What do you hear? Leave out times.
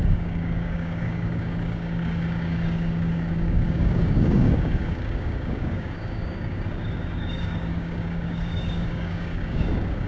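Double-stack intermodal train of container well cars rolling past: a steady rumble of steel wheels on rail with a low hum, two louder swells, and short faint high wheel squeaks.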